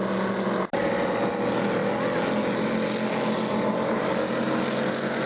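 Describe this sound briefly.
Several vintage racing hydroplanes' big-block engines running hard through open exhausts, their pitches drifting slowly up and down as the boats pass.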